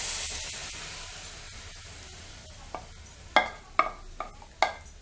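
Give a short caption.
Tomato purée sizzling as it is poured into a hot iron kadhai.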